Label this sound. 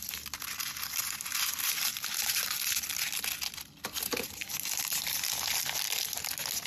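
plastic packaging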